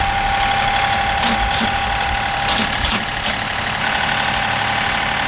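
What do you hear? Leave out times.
A Case 580 backhoe's diesel engine running while its bucket tears at a small tree's roots, with sharp cracks of wood.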